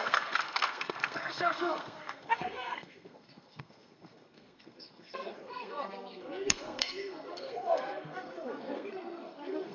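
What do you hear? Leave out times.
Rifle shots on a firing range.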